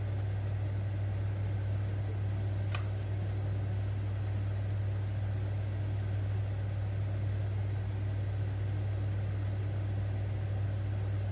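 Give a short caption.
A pot of water spinach boiling on a gas stove under a steady low hum.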